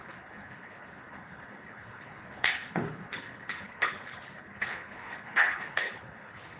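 A string of about eight sharp clicks and knocks over some three seconds, starting a little under three seconds in, from eating by hand off a steel plate resting on a bed tray.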